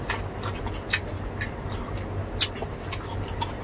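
Close-miked eating sounds: people chewing, with scattered small clicks and crunches from mouths and food at an irregular pace, one sharper click a little past halfway.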